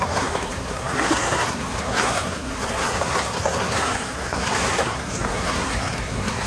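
Floodwater splashing and sloshing in a regular rhythm, about one splash a second.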